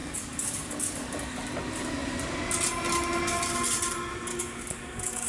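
Electric multiple-unit passenger train running along the track and away: the wheels rattle and hiss on the rails, with thin whining tones over them, and the sound fades near the end.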